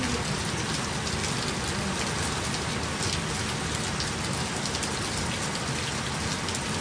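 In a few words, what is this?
rain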